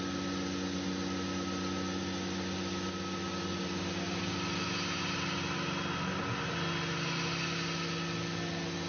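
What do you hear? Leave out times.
CNC milling machine running steadily, its spindle driving a small ball end mill through shallow texture grooves in an aluminium block, with a constant hiss from the mist coolant.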